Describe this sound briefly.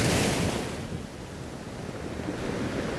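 Small sea waves breaking and washing up a sandy beach, the surf swelling and falling back.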